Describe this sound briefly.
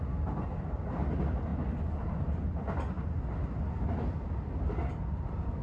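Tokyo Metro 18000 series electric train running at speed, heard from inside the driver's cab.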